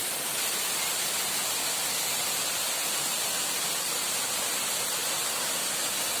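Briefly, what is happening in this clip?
Small waterfall cascading over rock boulders, heard close up: a steady, loud rush of falling and splashing water.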